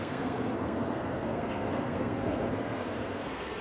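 Steady, even engine and airflow noise heard inside the cockpit of a B-52 Stratofortress in flight.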